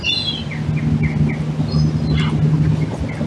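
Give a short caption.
Wild birds calling.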